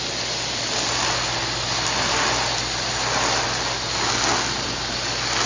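Steady hiss of water spraying from the small holes of freshly switched-on drip irrigation lines, with a low steady hum underneath.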